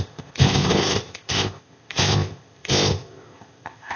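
HexBug Fire Ant robot toy's small electric motor and gear-driven legs whirring as it scuttles across a table, in about five short stop-start bursts. Really loud for its size.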